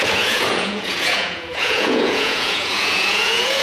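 Electric radio-controlled monster trucks racing on a concrete floor: their motors whine, rising and falling in pitch as the trucks speed up and slow over the ramps, over tyre and chassis noise.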